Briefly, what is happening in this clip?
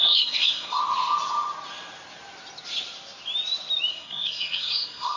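Oriental magpie-robin singing: repeated phrases of clear, quick whistled notes that slide up and down, with short pauses between phrases.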